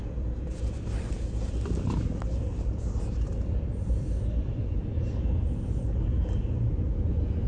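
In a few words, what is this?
freight train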